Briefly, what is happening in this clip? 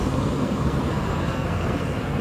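Steady low rumble of outdoor background noise with a faint hiss above it; no distinct event stands out.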